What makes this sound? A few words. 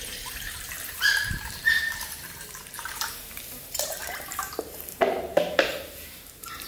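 pouring water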